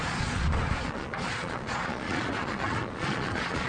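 Chalk being rubbed and stroked across a large drawing board in a continuous run of scraping strokes.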